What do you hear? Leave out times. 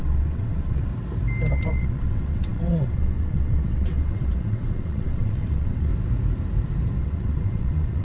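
BNSF freight train boxcars rolling past across a grade crossing, heard from inside a waiting car as a steady low rumble.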